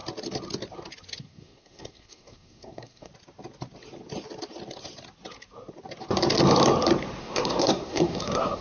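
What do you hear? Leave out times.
Small bolts being turned with a hand screwdriver to fix a limit switch to a CNC carriage plate.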